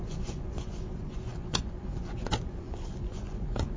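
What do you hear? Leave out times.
Trading cards being handled and flipped through, a quiet rustle with scattered sharp taps and clicks.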